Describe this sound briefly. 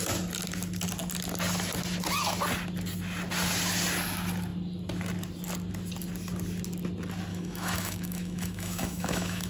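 Handling of a cardboard washi tape box: the cardboard sleeve sliding and scraping, sharp clicks and taps of fingernails on the card, and crinkling of the plastic wrap around the tape rolls. A steady low hum runs underneath.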